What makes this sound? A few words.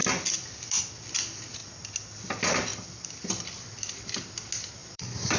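spatula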